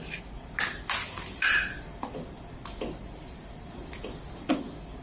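Sharp, irregular slaps and taps of raw bread dough being slapped down on a steel bench scale and patted by hand while it is divided and weighed, one or two with a brief metallic ring.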